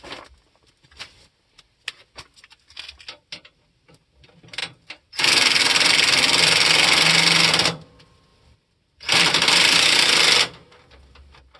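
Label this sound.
power drill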